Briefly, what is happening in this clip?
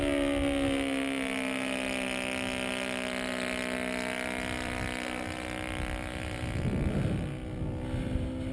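YS-120 glow engine with a straight pipe, turning a 16x6 propeller on a radio-control aerobatic plane in flight.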